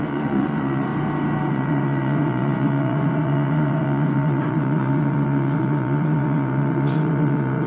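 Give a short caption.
Steady interior hum of an LIRR M7 electric railcar.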